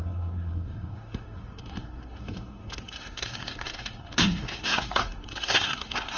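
Foil wrapper of a Panini Prizm trading-card pack being torn open by hand. It crinkles and crackles densely from about three seconds in, with the sharpest rips about four and a half and six seconds in.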